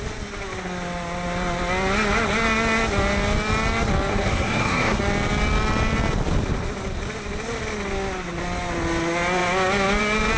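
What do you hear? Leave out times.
Two-stroke 125cc KZ shifter-kart engine of a CRG KZ10 kart heard onboard.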